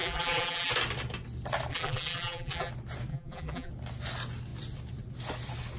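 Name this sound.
potting mix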